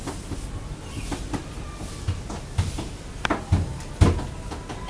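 Several short, dull knocks and thumps at irregular intervals, the loudest about four seconds in.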